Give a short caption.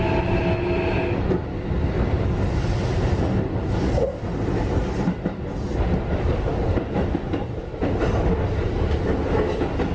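Keikyu 1500 series electric train running, heard inside its motor car.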